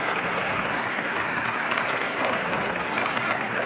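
Applause from a large crowd, many people clapping steadily.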